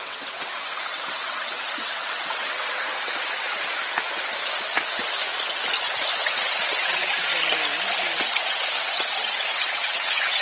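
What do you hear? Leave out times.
Water running fast down the open stone channels of the Alhambra's Water Stairway: a steady rush of flowing, splashing water.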